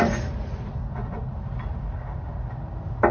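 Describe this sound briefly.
Light metallic clinks and taps of a steel retaining pin and dowel being handled against a hydraulic breaker's steel body.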